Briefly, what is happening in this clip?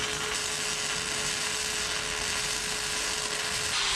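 Arc welding: the welding arc gives a continuous sizzling crackle as a bead is laid on the steel pieces held in the vise.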